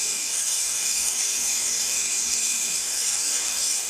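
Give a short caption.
Delta bench grinder running steadily, its fine wire wheel brushing a small brass temperature sender held against it: a bright, even hiss of wire bristles over the motor's hum.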